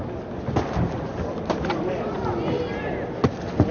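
Boxing gloves landing punches: five sharp smacks, two of them close together near the end, over arena crowd noise with voices calling out.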